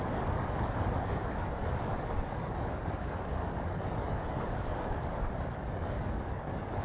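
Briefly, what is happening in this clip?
Daihatsu Feroza 4x4 driving along a gravel road: a steady rumble of engine, tyres on gravel and air rushing past the vehicle, with no letting up or sudden events.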